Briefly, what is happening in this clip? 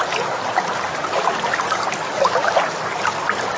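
Steady trickling, babbling water with many small splashes and drips, even in level throughout.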